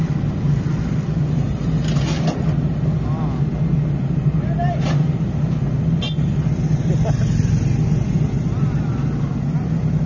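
JCB tracked excavator's diesel engine running steadily under load as it presses its bucket on the truck bed, with a few sharp metallic clanks about two, five and six seconds in.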